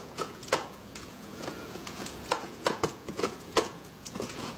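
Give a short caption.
Stiff paper puppet head rustling and crinkling as it is handled.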